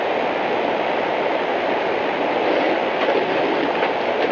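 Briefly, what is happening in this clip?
Camera-trap recording: a steady rushing noise.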